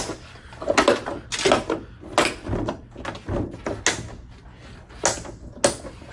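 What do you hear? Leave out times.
An irregular series of sharp clicks and snaps as the black frame of an LED TV's backlight assembly is pressed down over the diffuser sheets and clipped into place around its edges.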